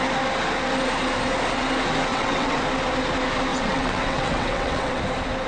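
Steady mechanical drone: a low hum with its overtones over an even rush of noise, unchanging throughout.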